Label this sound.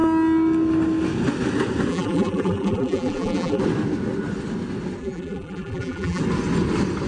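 train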